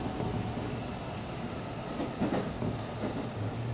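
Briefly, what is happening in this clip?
Passenger train running at speed, heard from inside the carriage.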